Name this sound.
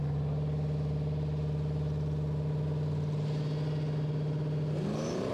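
truck engine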